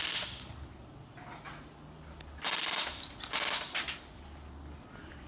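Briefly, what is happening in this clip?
Airsoft guns firing short rapid bursts.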